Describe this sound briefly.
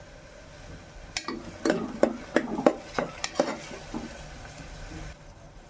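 Chopped onions sizzling in oil in an aluminium pressure cooker while a metal spoon stirs them, scraping and knocking against the pot.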